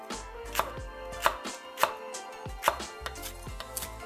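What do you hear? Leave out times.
Chef's knife slicing and chopping a red chile pepper on a wooden cutting board: a run of sharp, irregular knife strikes against the board.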